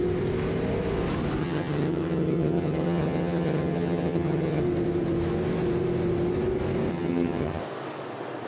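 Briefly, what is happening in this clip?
Street stock race car's V8 engine at racing speed, heard from a camera mounted on the car: it holds a steady high pitch.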